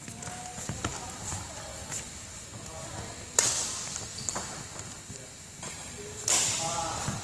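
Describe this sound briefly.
Badminton racket swung hard through the air during shadow footwork.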